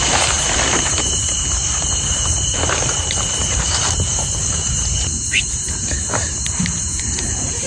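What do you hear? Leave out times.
Crickets chirring steadily, with scattered soft rustles and light knocks from tent fabric and poles being handled while tents are pitched.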